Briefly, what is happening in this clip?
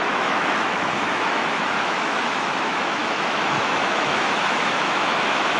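Wind-driven waves breaking and washing up over a shingle beach, a steady rushing hiss of surf and water running through the stones.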